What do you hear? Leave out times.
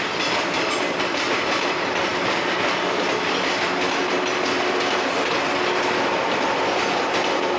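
Yellow JR West electric multiple-unit train (Okayama depot set B17) approaching and running past, growing steadily louder, its wheels clicking and clattering over rail joints and points.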